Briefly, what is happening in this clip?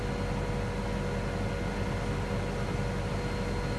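Helicopter in steady cruise, heard from inside the cabin: a loud, unchanging drone from the engine and rotors, with several steady whining tones over it.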